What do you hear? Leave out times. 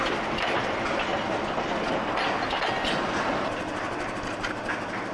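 Narrow-gauge steam train passing close by, its wheels clicking and knocking over rail joints and points.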